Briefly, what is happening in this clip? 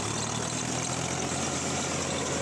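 VST Shakti 9054 DI tractor's Kirloskar diesel engine running under load while driving a thresher, with the thresher's dense, steady mechanical noise.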